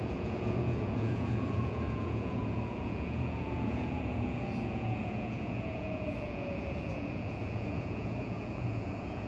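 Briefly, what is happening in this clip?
Toei 5500-series subway train running through a tunnel with a steady low rumble.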